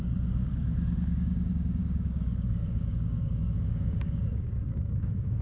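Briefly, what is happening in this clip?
2017 Harley-Davidson Road King's Milwaukee-Eight V-twin with RCX slip-on mufflers idling with a steady low rumble.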